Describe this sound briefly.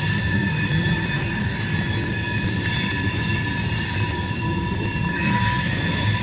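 CSX tank car train rolling past, its wheels squealing in several steady high-pitched tones over a low rumble of the cars.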